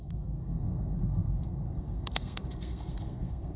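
Škoda Fabia 1.2 HTP three-cylinder petrol engine and road noise heard from inside the cabin as the car pulls away under acceleration: a low, steady rumble. A couple of sharp clicks sound a little past halfway.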